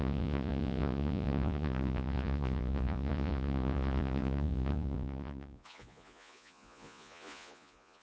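Several Suzuki 300 V6 four-stroke outboard engines running at speed, their steady low drone mixed with heavy wind on the microphone and the rush of the wake. About six seconds in the sound cuts off abruptly, leaving only a faint sound that fades away.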